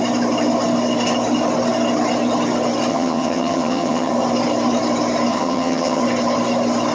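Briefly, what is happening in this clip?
Aquarium filtration running: a steady rush of moving water with a constant low hum underneath.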